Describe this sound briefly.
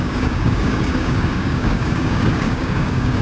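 Riding sound from a KTM RC 390: heavy wind buffeting the camera mic over the single-cylinder engine running steadily at cruising speed.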